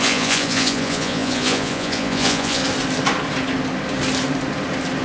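Clear plastic bag crinkling and rustling in irregular crackles as it is opened and a carded set of plastic spring clamps is pulled out of it.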